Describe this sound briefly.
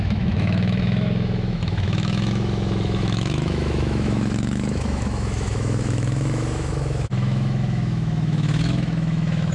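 Small engine of an off-road riding lawn mower revving up and down, working hard as the mower climbs a rocky creek-bed ledge. Its pitch rises and falls repeatedly.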